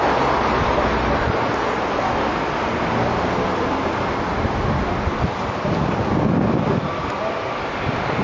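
Steady rushing noise with a fluctuating low rumble: wind buffeting a handheld camcorder's microphone over street ambience.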